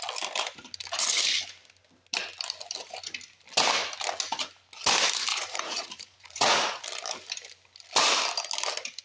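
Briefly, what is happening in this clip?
Die-cast toy cars being stomped flat on a concrete floor under a foot shod with a taped-on toy car body.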